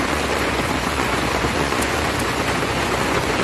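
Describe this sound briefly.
Steady rain falling on a paved lane, grass and flooded paddy fields, an even hiss with no break.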